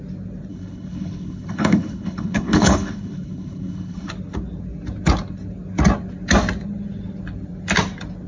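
Hard plastic clicks and snaps from the print-head carriage of a Canon Pixma G3420 as the print heads are seated and the blue locking covers pressed down into place. The clicks come irregularly, about eight of them, the loudest about two-thirds of the way through.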